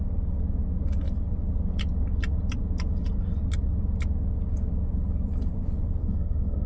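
A person drinking from an aluminium energy drink can, with a scattering of faint, irregular mouth and can clicks as she sips and swallows. Under it runs a steady low rumble in the car's cabin.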